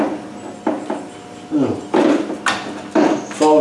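Several separate sharp metallic knocks and clicks of a socket tool being fitted to and worked on a Land Rover differential's drain plug, with a man's voice near the end.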